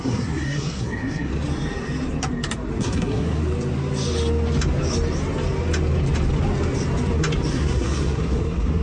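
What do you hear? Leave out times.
Komatsu WA270 wheel loader's diesel engine running under load as it pushes snow, heard from the cab.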